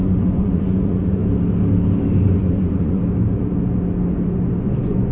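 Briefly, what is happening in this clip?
Tatra T4R tram running along its route, heard from inside the passenger car: a steady low hum with a few held tones over the rumble of the running gear.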